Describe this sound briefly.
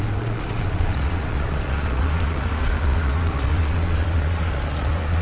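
Beaten egg omelette mixture sizzling in ghee on a hot iron tawa, a steady fine crackle over a steady low hum.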